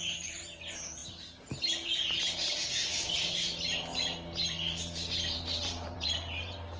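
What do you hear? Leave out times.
A flock of budgerigars chattering.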